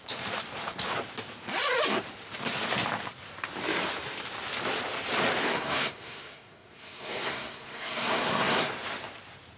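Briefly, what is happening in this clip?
Zips on a trekking rucksack and a zip-around packing pouch being pulled open and shut, mixed with the rustle of polyester fabric as gear is handled and packed, in repeated bursts.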